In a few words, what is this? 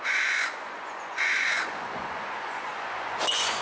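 golf driver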